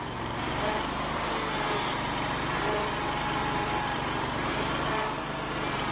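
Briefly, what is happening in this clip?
Riding lawn mower's engine running steadily as the mower is driven.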